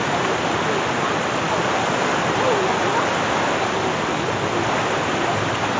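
Steady rushing of waves on the shore, with faint distant voices.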